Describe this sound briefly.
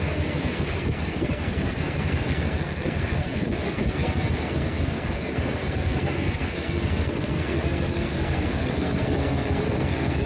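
Distant jet ski engine droning across the water.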